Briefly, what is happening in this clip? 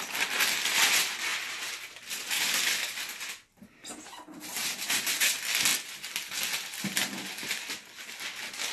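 Clear plastic shrink-wrap being torn and pulled off a cardboard box, crackling and crinkling on and off.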